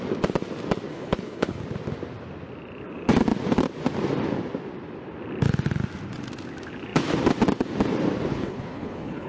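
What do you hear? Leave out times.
Rubro Event Thunder and Roses 120-shot compound fireworks cake firing: a rapid, continuous run of shots launching and bursting with crackling, in pulsing clusters.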